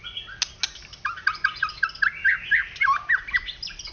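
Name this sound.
songbird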